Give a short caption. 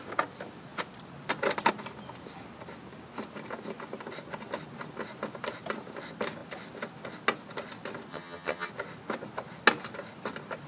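Scattered light clicks and metallic clinks of a screwdriver and bolts as a recoil starter is fastened onto a Craftsman M100 lawn mower's Briggs & Stratton engine; the engine is not running.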